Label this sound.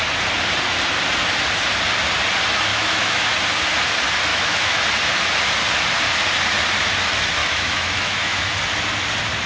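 model train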